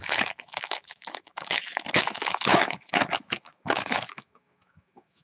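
Foil wrapper of a baseball card pack crinkling and tearing in the hands, in a quick run of short rustles that stops about four seconds in.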